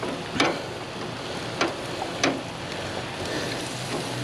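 Steak and chicken strips sizzling on a grill, with a few sharp clicks of metal tongs against the meat and grate as pieces are turned.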